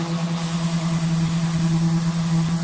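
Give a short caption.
Electric random orbital sander running on a plexiglass sheet with a steady hum.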